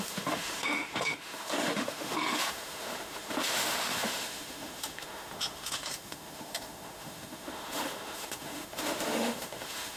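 Cast-iron waffle iron being closed over batter on a wood stove: metal clanks and scrapes as the two halves and their long handles are brought together. The sharpest knock comes about a second in, then lighter knocks follow.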